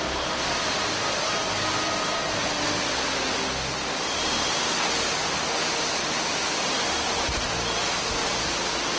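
Hurricane-force wind and driving rain, a loud, steady roar.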